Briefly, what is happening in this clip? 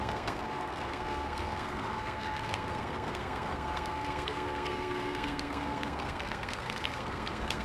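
Steady rain falling: an even hiss with scattered sharper drop ticks over it.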